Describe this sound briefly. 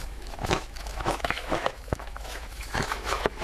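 Close-miked crunching and chewing of mouthfuls of shaved ice, a quick irregular run of sharp crunches, with a metal spoon scraping and digging through the ice in a plastic container.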